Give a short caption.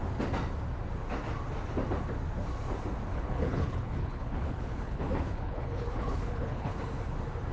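Electric commuter train running along single track, heard from inside the cab: a steady low rumble of the wheels on the rails, with irregular clicks as the wheels pass over rail joints.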